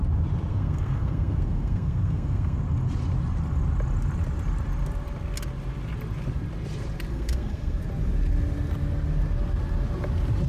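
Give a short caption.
Steady low rumble of a car's engine and tyres on the road, heard from inside the moving car, with a few faint clicks.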